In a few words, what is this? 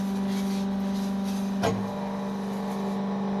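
brick machine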